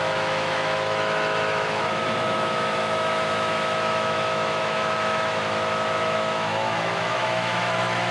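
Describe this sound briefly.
Leaf blower running loudly and steadily.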